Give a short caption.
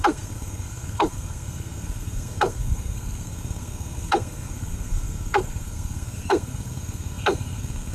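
Watercock calling.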